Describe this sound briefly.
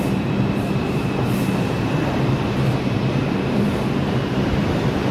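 R142 New York City Subway train on the 5 line pulling into an underground station along the platform: a steady, loud rumble of wheels on rail with a low motor hum, echoing off the station.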